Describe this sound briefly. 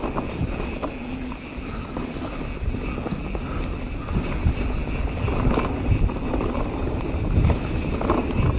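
Mountain bike riding fast down a forest trail: tyres rolling over dry leaves and dirt, wind on the microphone, and frequent knocks and rattles from the bike over bumps.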